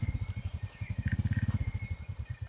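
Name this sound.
motorcycle engine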